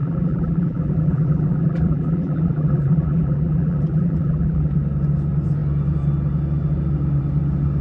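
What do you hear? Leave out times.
Steady cabin noise inside an Airbus A319 airliner.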